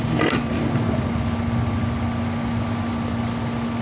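A single sharp metallic click about half a second in, as an adjustable wrench is set on and turns the hex bolt of a clutch spring compressor, slowly releasing the scooter clutch's spring tension. A faint low steady hum underneath.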